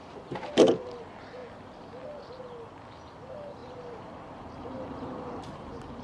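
A dove cooing over and over in short phrases of rising-and-falling coos. A single loud knock about a second in, and a faint sharp click near the end.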